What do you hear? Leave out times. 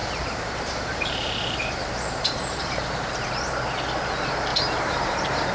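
Outdoor ambience: a steady rushing noise that grows slightly louder, with scattered short, high bird chirps and calls over it.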